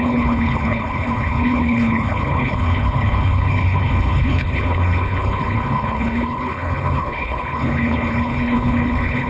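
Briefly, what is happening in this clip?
A motorcycle engine at high revs, heard from an onboard camera. Its pitch climbs and drops several times as the rider shifts gears through the straights and corners, over heavy wind rush.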